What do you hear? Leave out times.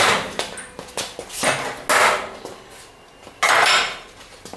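Hand tools clanking and scraping against aluminum trim as it is pried and knocked loose from a trailer's metal body: four loud metallic strikes, each ringing briefly, with lighter knocks and scrapes between.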